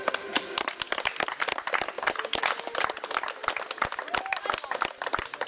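A small group of people clapping their hands, the claps sharp, separate and uneven, several a second, with voices underneath.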